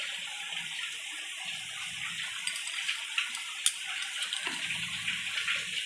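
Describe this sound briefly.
A steady hiss with scattered small clicks of a steel spoon against a bowl and an aluminium pot as food colour is spooned over cooked rice.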